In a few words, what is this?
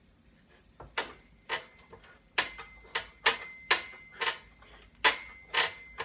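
pull-up bar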